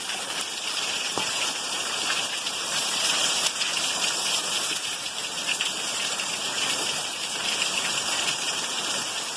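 Steady rain falling, an even hiss that cuts off suddenly near the end.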